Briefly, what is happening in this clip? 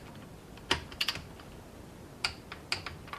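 Ratchet of a torque wrench clicking in short rapid runs, again and again, as the connecting-rod caps of an engine are tightened to torque.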